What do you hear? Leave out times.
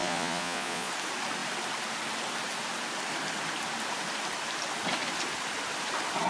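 Steady rush of a flooded, muddy creek.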